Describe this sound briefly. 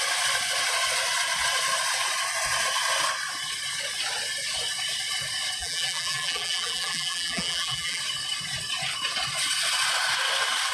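Band saw, belt-driven by a Ruston Hornsby diesel engine, ripping a long wooden plank lengthwise: a loud, steady rasping noise.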